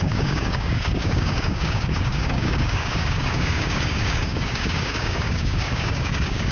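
Steady, loud wind buffeting the microphone of a camera riding on the deck of a radio-controlled sailboat, with choppy water washing against the hull.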